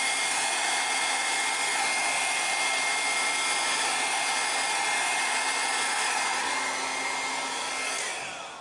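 Hand-held hair dryer running steadily, a rush of air with a constant high whine, blowing thinned acrylic pour paint across a wood round. About eight seconds in it is switched off with a click, and the whine falls away as the motor spins down.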